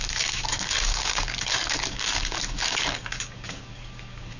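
Trading-card pack wrapper being torn open and crinkled by hand: a rapid run of crackling rustles for about three and a half seconds, then much quieter handling.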